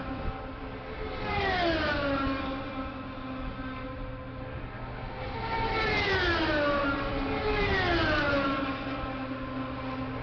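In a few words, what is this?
race car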